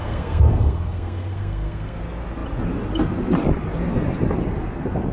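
Road traffic noise heard from a moving motorcycle: a steady low rumble of motor vehicles, with a sharp thump about half a second in.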